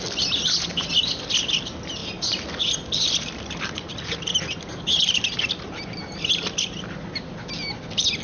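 A rat squealing over and over in short, high-pitched bursts as a terrier seizes and shakes it.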